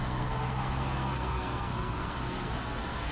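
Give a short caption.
Steady road and engine noise heard from inside a car as traffic brakes.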